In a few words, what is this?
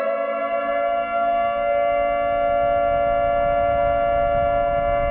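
siren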